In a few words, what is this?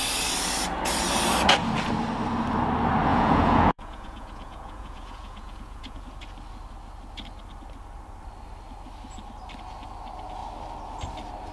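spray can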